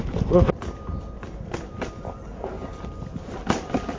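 Footsteps on a tarmac street with irregular knocks and rattles, a short bit of a voice just under a second in, and a sharp knock near the end.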